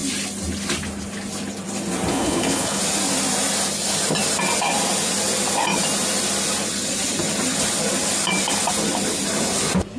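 Kitchen tap running, its stream hissing steadily into a stainless-steel sink, with ceramic plates clinking now and then. The water stops abruptly about nine and a half seconds in, with a sharp knock.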